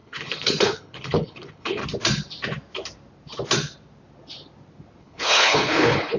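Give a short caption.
Typing on a computer keyboard.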